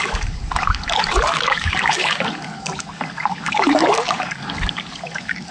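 Kayak paddle dipping and pulling through calm water, with faint small splashes and water trickling off the blade, and a brief gurgle about three and a half seconds in.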